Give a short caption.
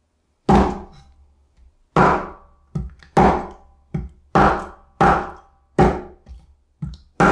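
Kitchen knife chopping through striped beakfish bones on a cutting board.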